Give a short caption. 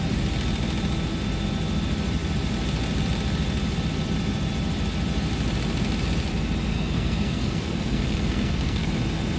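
Helicopter in steady cruise flight, heard from inside the cabin: a constant loud drone of engine and rotor with a few steady whining tones over it.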